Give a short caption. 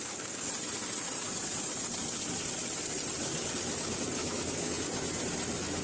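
Tractor-driven Satnam 650 mini combine harvester running steadily, its diesel engine and machinery going with a constant high whine while the unloading auger empties the grain tank.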